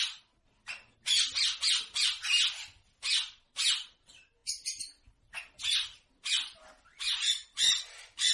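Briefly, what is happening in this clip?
A flock of parakeets calling: many short, sharp screeches in quick runs, often overlapping, with a few brief pauses.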